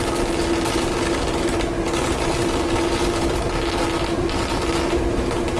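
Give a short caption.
Small high-voltage arc jumping from a homemade 30 kV ZVS-driven supply's output terminal to a crocodile clip: a steady, fine crackling buzz over a constant hum. The arc is kept weak by a large ballast resistance in the output, so it can be held continuously without damaging the supply.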